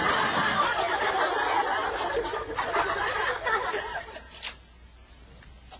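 A crowd laughing, the laughter dying away about four seconds in, followed by two faint clicks.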